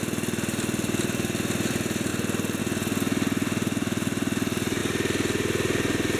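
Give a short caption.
The 8-horsepower engine of a 1965 Wheel Horse 875 hydrostatic garden tractor running steadily.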